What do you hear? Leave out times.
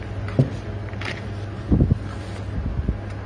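Paper instruction sheets being lifted and flipped.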